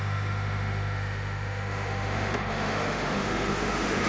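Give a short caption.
Steady low electrical machinery hum of a factory assembly shop.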